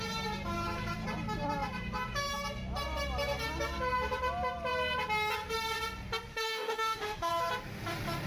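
Bus telolet horn playing a tune of stepping notes as a tour bus passes, over the low rumble of the bus engine.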